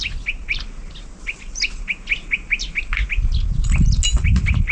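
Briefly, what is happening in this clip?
A small songbird calling.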